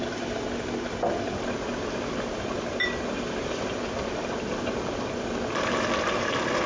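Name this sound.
simmering pot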